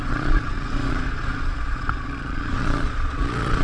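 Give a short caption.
Ducati Hyperstrada's L-twin engine ticking over quietly.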